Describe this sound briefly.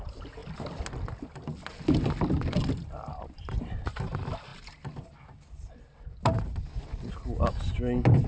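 A long dinghy sweep (oar) used as a punting pole, pushed against the bottom of a shallow channel: uneven sloshing of water around the pole and hull.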